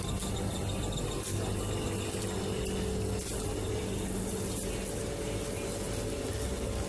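Steady hum and hiss of a shop's refrigerated display cases and air conditioning, with a few faint clicks.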